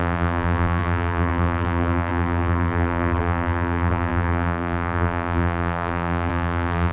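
Steady low engine rumble of an airplane climbing overhead just after takeoff. The deepest part of the rumble eases off about four and a half seconds in.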